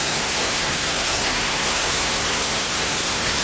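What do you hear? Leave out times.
Steady, loud static hiss from an AirSpy Mini software-defined radio receiving the ISS 145.800 MHz FM downlink with its squelch open. The hiss jumps in abruptly as the space station's transmission ends and runs evenly, the sign that no carrier is being received between transmissions.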